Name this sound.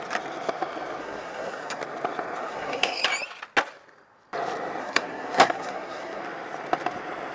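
skateboard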